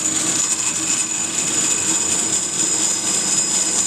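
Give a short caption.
Woodworking machines running in a string of short edited clips, starting with a drill press boring into a hardwood part and including a band saw. Each clip is a steady machine whine on a few fixed pitches that cuts off abruptly into the next.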